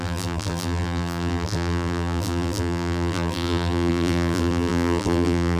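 A basketball bouncing on a concrete court: two sharp bounces about a second apart near the start, then fainter knocks. Under it runs a steady low hum that grows slightly louder toward the end.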